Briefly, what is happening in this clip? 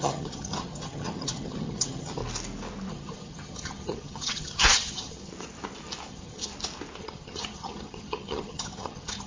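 Crisp crunching bites into a kerupuk cracker topped with rice, with close, wet chewing and small crackles in between.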